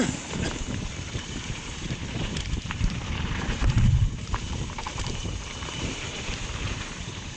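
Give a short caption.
Wind rushing over the microphone and tyres rolling on a dirt trail as a mountain bike descends at speed, with the bike rattling and a few heavy thumps over bumps in the trail.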